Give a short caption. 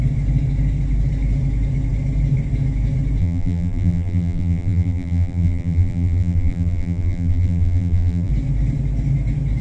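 Square-body Chevrolet pickup's engine idling steadily, a deep, even pulse with no revving.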